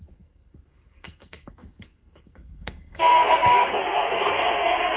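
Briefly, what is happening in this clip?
Handheld ham transceiver's speaker giving out the amateur repeater's reply: three stretches of noisy, narrow-band radio audio carrying a faint steady beep.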